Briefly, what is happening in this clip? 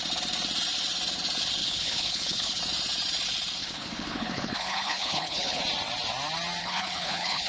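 Engine-driven homemade circular saw bench running steadily as its blade rips along a mahogany log.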